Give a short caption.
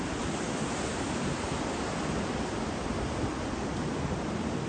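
Ocean surf and wind in a steady, unbroken wash of noise.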